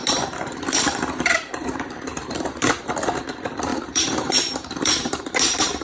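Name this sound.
spinning top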